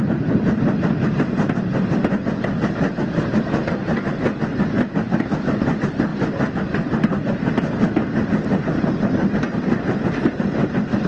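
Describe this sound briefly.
Steam-hauled passenger train running along the line, heard from the coach just behind the locomotive's tender: a steady rumble and rattle of wheels on the rails.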